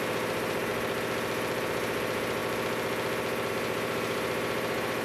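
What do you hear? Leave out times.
Engine-driven machinery of a coffee wet-processing plant running steadily, a constant hum with no change in pitch.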